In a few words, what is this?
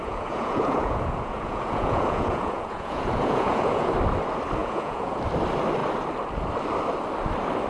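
waves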